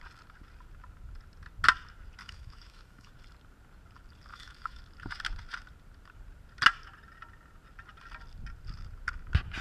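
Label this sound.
airsoft gun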